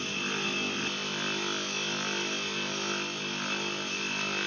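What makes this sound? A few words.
wire wheel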